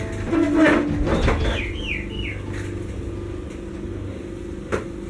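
Room sound with a steady low hum, rustling and a few sharp knocks as someone moves about handling things, and three quick falling chirps about one and a half seconds in.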